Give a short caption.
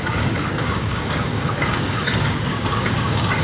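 Diesel locomotive hauling a freight train along the yard tracks, its engine running and its wheels rolling on the rails.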